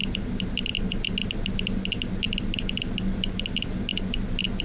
Geiger Tick Low
A Geiger counter ticks at low level radiation.
Radiation Detector: Mazur Instruments PRM-9000 (analogue ticking)
Beep, Geiger, Geiger-Counter, Radiation, Radioactive, Tick